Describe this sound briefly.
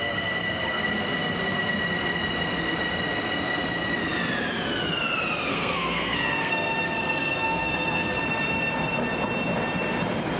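Metro-North stainless-steel electric commuter train pulling into the station: rolling rumble with a multi-tone electric motor whine that holds steady.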